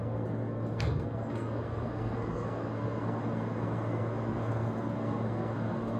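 Steady mechanical hum inside an R160 New York City subway car, with one sharp click about a second in.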